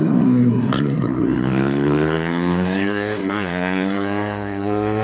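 Yamaha Y15ZR 150cc single-cylinder four-stroke underbone race motorcycle engine revving hard. Its pitch falls and climbs again, with short breaks about a second in and around three and a half seconds.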